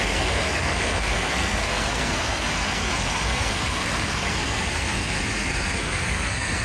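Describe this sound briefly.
Many jets of a large plaza fountain splashing into their pool, a steady rush of falling water that gradually fades.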